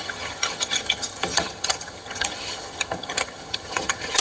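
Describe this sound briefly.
Scattered small metal clicks and clinks of a Crow racing harness's belt ends being hooked into the lap latch buckle.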